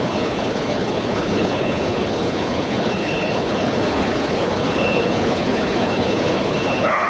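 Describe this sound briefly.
Busy railway station concourse ambience: crowd chatter and footsteps in a large echoing hall.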